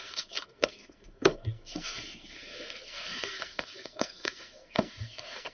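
Trading cards being flipped and slid through the hands: soft clicks and a light rustle of card stock, with a few faint taps.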